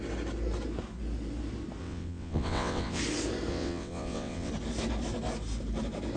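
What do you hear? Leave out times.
Pencil sketching on a paper pad.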